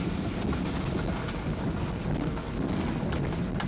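Car rolling slowly over an unpaved track, heard from inside the cabin: a steady rumble of tyres on the rough surface over a low engine hum, with a few small knocks and one sharp click near the end.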